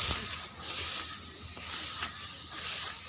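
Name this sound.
footsteps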